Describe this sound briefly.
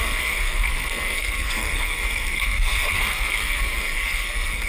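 Kayak paddle strokes dipping and pulling through the water, with water sloshing steadily around the kayak's hull and a few light knocks.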